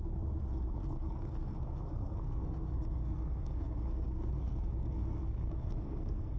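Steady engine and road rumble of a car driving in traffic, heard from inside the cabin.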